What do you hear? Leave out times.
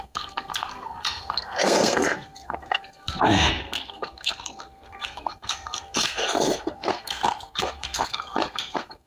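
Close-miked wet chewing and biting of fatty mutton curry and finger-millet dhido eaten by hand, with crunchy bites of raw green chilli; several louder bites stand out. A faint steady tone runs underneath.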